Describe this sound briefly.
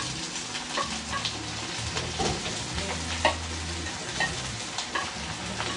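Carrots and onions sizzling in a frying pan while chopped tomatoes are scraped in from a glass dish, the spatula making frequent short clicks and taps against the dish and pan.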